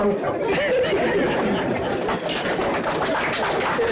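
A man laughing and talking into a microphone while an outdoor audience laughs and chatters.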